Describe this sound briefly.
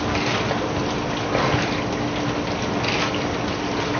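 Rubber-soled sneakers shuffling and scuffing on a tile floor as the wearer shifts and turns his feet.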